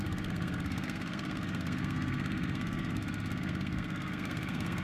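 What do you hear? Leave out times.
Two-wheel walking tractor's single-cylinder diesel engine running steadily under load, hauling a trailer of rice sacks through deep mud.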